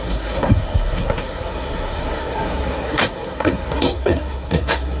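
Several short knocks and clicks of cables and equipment being handled and set down on a workbench, the loudest a little past three seconds in and at four seconds, over a steady low electrical hum.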